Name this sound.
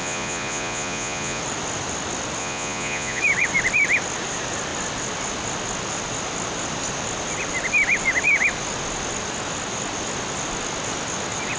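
peppershrike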